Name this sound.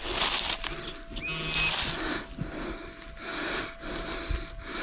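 metal detector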